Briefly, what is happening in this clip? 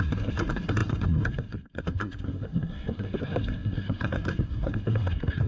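Fishing reel cranked in runs during a lure retrieve, a fast irregular clicking with short pauses.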